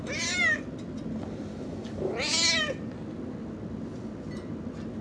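Domestic cat meowing twice while being played with roughly, each call about half a second long and rising then falling in pitch; the second call is the louder.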